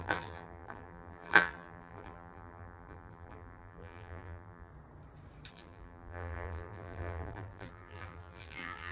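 Handling noise from assembling a bassinet frame: two sharp clicks early on, the second the louder, then soft rustling and bumping of parts.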